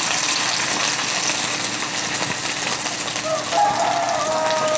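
Mashed boiled potatoes sizzling steadily as they fry in a little hot oil in a small nonstick frying pan.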